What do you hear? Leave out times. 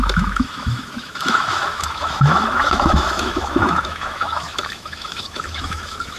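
Muffled underwater sound: gurgling water with scattered soft knocks and bumps.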